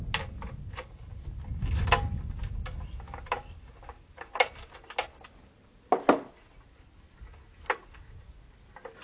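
Scattered ratchet clicks and metal clinks as the bolts are backed out of a Honda GX engine's recoil starter housing with a 10 mm socket, with a louder metallic clank about six seconds in. A low rumble fades out over the first few seconds.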